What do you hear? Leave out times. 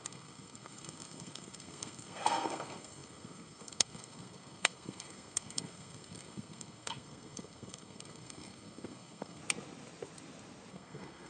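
Wood fire crackling and hissing.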